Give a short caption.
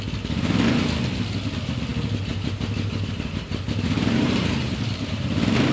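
2021 Moto Guzzi V7's air-cooled transverse V-twin idling through an Agostini short exhaust with its dB killers fitted.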